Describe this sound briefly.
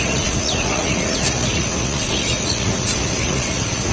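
Outdoor ambience.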